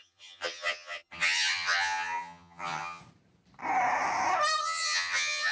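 Puppies whining and yipping in short, wavering, high calls, with a brief pause about two and a half seconds in before a louder run of yips.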